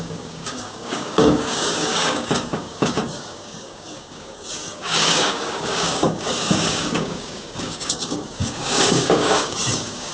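Metal bread box covered in glued magazine paper being turned over and handled on a wooden tabletop. A sharp knock comes about one and a half seconds in, followed by scattered light knocks and rubbing.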